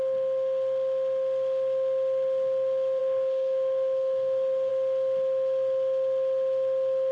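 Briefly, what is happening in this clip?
Steady 528 Hz sine tone, held unbroken at one pitch.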